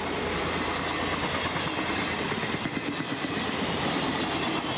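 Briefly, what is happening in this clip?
Passenger coaches of a train hauled by a D445 diesel locomotive rolling past at speed.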